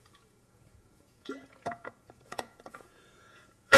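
A man coughs once, sharply and loudly, right at the end, after a couple of seconds of faint clicks and small noises.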